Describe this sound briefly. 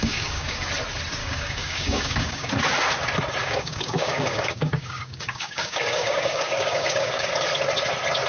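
Water running from a kitchen tap into a sink while dishes are rinsed, with clinks and knocks of items against the sink.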